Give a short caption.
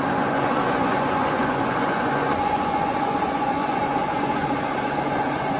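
Pipe extrusion line running steadily: the motors and chain-track haul-off puller drawing an extruded plastic pipe give a continuous mechanical hum with a few steady whining tones.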